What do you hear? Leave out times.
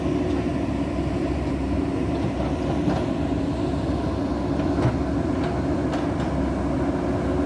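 JCB backhoe loader's diesel engine running steadily under load while it digs, with a few sharp knocks now and then.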